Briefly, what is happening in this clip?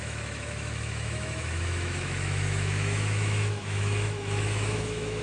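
Diesel farm tractor engine working under load as it pulls a brick-loaded trolley through mud.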